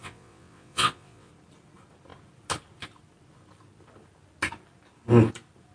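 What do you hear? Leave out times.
Mouth sounds of someone eating fried noodles by hand: scattered wet smacks and clicks of chewing.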